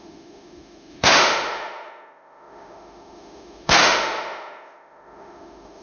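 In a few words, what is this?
pistol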